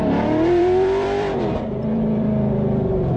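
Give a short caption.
LS1 V8 in a Nissan 240SX (S13) drift car, heard from inside the caged cabin.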